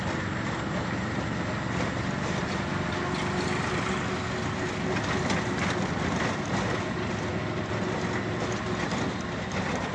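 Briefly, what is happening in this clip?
Auto-rickshaw driving along a road, heard from inside.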